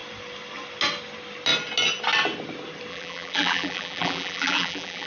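A metal spoon stirs and scrapes against a wok as gulai spice paste with leek fries in it. The strokes come irregularly, starting about half a second in.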